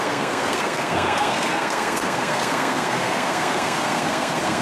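River water flowing steadily over and around rocks at the shoreline, a constant rushing noise.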